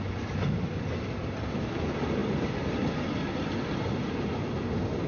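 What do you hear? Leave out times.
Regional passenger train running close past on the rails.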